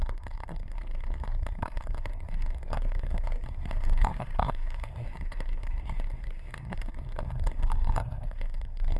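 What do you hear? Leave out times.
Car driving on an unpaved dirt road: a steady low rumble of engine and tyres, with frequent irregular clicks and knocks from the rough surface.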